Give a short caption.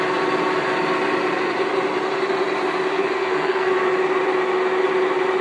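Harrison M500 centre lathe running with its chuck spinning.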